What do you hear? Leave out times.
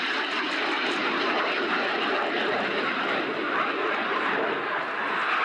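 Red Arrows BAE Hawk T1 jets flying a display pass, the loud, steady noise of their Adour turbofan engines.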